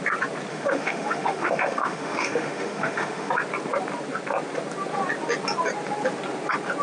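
Close-miked eating sounds: wet chewing and lip smacks as a mouthful of pav bread and chicken curry is eaten, coming as irregular clicks several times a second.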